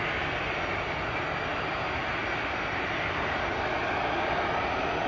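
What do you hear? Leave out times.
Airliner's engines on a wet runway.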